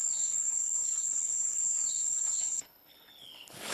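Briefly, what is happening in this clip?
Outdoor ambience of birds chirping and insects trilling.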